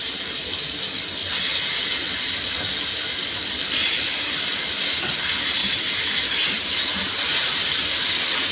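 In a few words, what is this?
frying pan sizzle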